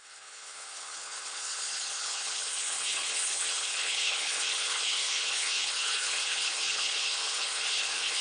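Handheld grinder with a cutting disc slicing through an old steel bearing race to split it, a steady high hiss of the disc in the metal. It fades in over the first couple of seconds and fades out just before the end.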